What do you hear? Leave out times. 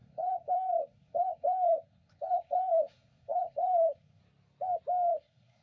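Spotted doves cooing.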